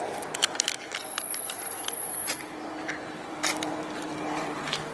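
A diesel truck engine running steadily, a low hum that sets in about halfway through, over outdoor background noise with scattered clicks and ticks.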